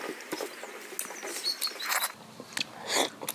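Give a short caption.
Close mouth sounds of eating mango: wet smacking, sucking and sharp clicks as the teeth scrape the soft flesh off the skin of mango slices.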